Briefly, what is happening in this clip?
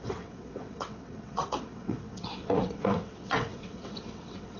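Close-up eating sounds: soft wet mouth clicks and the squish of fingers in slimy ogbono soup and eba.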